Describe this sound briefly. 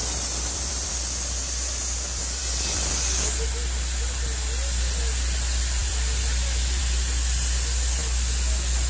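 Steady hiss of escaping steam from a small steam train locomotive.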